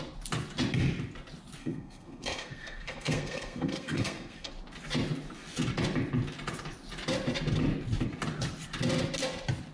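Irregular clicks, taps and scraping of hands handling cable and a steel wall-box bracket while wire is fed into the drywall.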